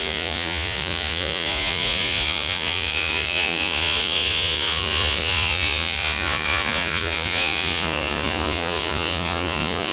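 Harley-Davidson Pan America's Revolution Max 1250 V-twin running at low speed while riding over sand, with a high whine that rises and falls in pitch midway and a steady rush of wind and tyre noise. It grows slightly louder as the bike picks up pace.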